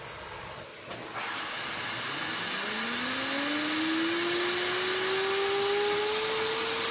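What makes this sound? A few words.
air turbine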